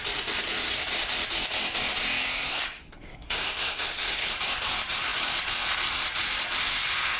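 A power tool running with a fast, rattling buzz in stretches of a few seconds: it stops briefly about three seconds in, starts again, and cuts off near the end.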